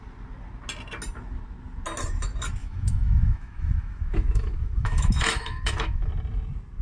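Metal cutlery clinking against china plates and the table as a spoon and fork are handled, in several short clusters of clinks, over a low rumble.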